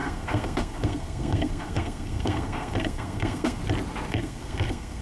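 Rotary compressor pump turned slowly by hand, its rotor and spring-loaded vane making faint, uneven clicking, a few clicks a second. The builder is unsure of the noise's cause and puts it down, probably, to the oil inside.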